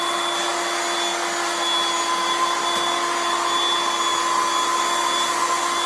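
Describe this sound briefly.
SilverCrest robot vacuum cleaner started by remote.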